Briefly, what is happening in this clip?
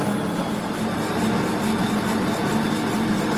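Metalworking machinery running steadily, loud and continuous.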